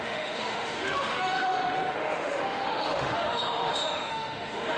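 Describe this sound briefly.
Basketball dribbling on a hardwood gym floor during live play, with voices calling out across a large gym.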